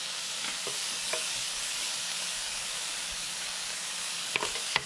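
Pork belly and marinated beef sizzling on a tabletop grill pan with a steady hiss, broken by a few sharp clicks about a second in and twice near the end.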